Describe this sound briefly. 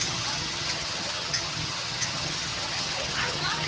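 Steady background hiss with a faint low hum, and brief faint distant voices now and then.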